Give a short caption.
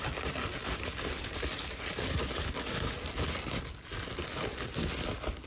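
Plastic bubble wrap crinkling and rustling as hands unwrap and handle it, with irregular sharp crackles throughout.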